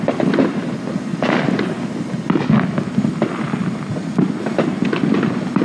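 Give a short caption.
Fireworks going off all around: many scattered bangs and pops at irregular intervals.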